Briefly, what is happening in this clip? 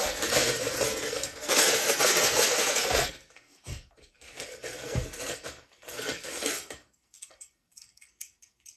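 Die-cast toy cars clattering against each other and a plastic bowl as a hand rummages through them.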